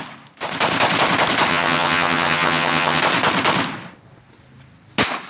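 Rifle fired in a fast, unbroken string of shots for about three seconds, just after the tail of an earlier string. One more single shot comes near the end.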